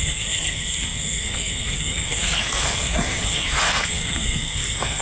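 Night insect chorus, a steady high-pitched chirring. A brief rustle comes about four seconds in.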